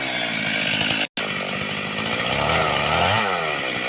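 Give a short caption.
Stihl MS 382 72 cc two-stroke chainsaw running at high revs while cutting a tree limb. Its engine pitch repeatedly dips and climbs back as the chain bites into the wood.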